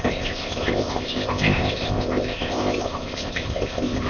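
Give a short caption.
Grape must trickling and dripping steadily out of a wooden-staved basket wine press, a continuous splashy trickle dotted with small drips.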